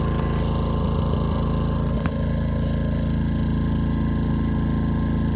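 Westinghouse iGen 2500 inverter generator's small four-stroke engine running steadily at close range, with a short knock about two seconds in.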